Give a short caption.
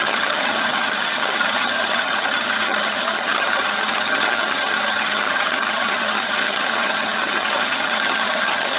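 Cuttermaster MG-30 end mill grinder running with no wheel on: the steady hum of its 1/3 hp motor under the even hiss of compressed air feeding the air-bearing collet work holder.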